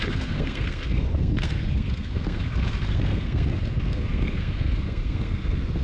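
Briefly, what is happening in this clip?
Mountain bike ridden fast down a dirt downhill trail: a steady rumble of wind and tyres on dirt, broken by a few sharp knocks.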